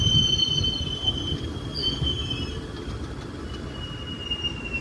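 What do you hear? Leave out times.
A passenger train's steel wheels squealing against the rails in thin, high, wavering tones over the low rumble of the moving coaches, the whole sound slowly fading.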